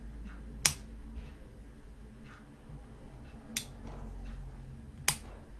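Three sharp, short clicks a few seconds apart, over a faint low hum.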